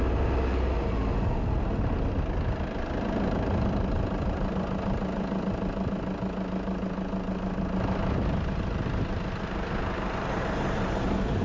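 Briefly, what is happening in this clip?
A vehicle's engine running as it drives along a street.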